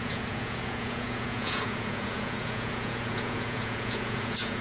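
A hand rubbing and shifting a thin sheet of plasma-cut aluminium, giving a few short scraping rustles: some at the start, one about one and a half seconds in and a sharper one near the end. Under them runs a steady low hum.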